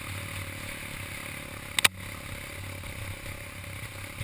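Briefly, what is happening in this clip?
Dirt bike engine running at steady low revs while riding over a rough, rutted dirt trail.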